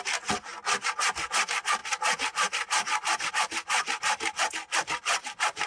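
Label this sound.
handsaw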